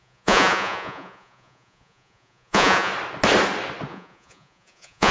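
Four shotgun shots: one, then a quick pair less than a second apart, then one more. Each bang rings out for about a second afterwards.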